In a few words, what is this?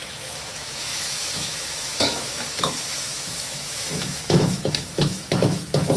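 wok frying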